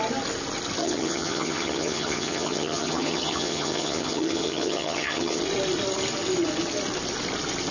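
Pot of stew simmering on the stove: a faint steady hiss with soft bubbling and a few small pops around the middle.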